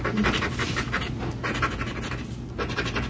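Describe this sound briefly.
Plastic scratcher rubbing the coating off a lottery scratch-off ticket: a quick run of faint, dry scratching strokes.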